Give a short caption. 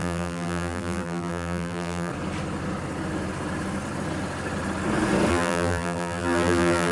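KYMCO GP125i scooter's small single-cylinder four-stroke engine idling steadily after a fresh engine-oil and gear-oil change, run to check for leaks at the drain bolts.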